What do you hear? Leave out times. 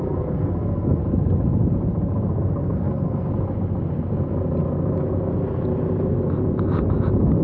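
Steady low rumble of a sailing yacht under way at sea, with water rushing along the hull and a faint steady hum running through it.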